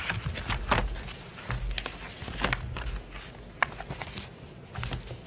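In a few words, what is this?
paper handling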